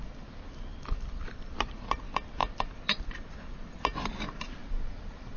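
Table knife and fork cutting cooked beef liver on an enamel plate, the metal tapping against the enamel in a series of sharp clicks. The clicks come quickest about one and a half to two and a half seconds in, with a louder one near the end.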